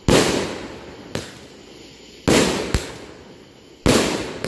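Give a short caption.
A 500-gram consumer firework cake firing shot after shot.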